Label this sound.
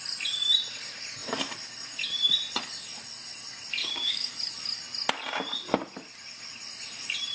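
chirping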